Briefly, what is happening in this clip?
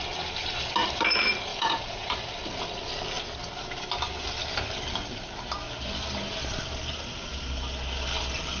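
Cauliflower florets going into an aluminium pressure cooker of cooking mutton.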